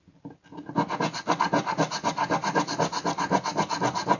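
A large metal coin scraping the latex coating off a Millionnaire scratch-off lottery ticket, in quick back-and-forth strokes about eight a second, starting about a second in.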